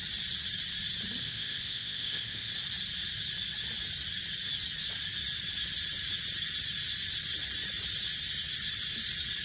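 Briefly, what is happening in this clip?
Steady, unbroken high-pitched drone of an insect chorus in the forest trees, with a low rumble underneath.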